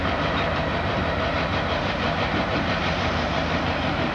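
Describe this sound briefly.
End-cab diesel switcher locomotive running and rolling along the track, its engine a steady drone mixed with wheel noise on the rails as it moves slowly away.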